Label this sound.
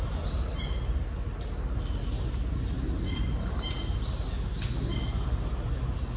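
bird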